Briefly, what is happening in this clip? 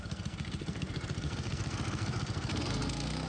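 Small gasoline engine driving a transfer pump that moves waste motor oil, throttled up from idle.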